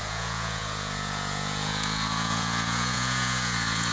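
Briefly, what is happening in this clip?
Enduro dirt bike engine revving hard on a steep climb, its pitch rising and falling with the throttle.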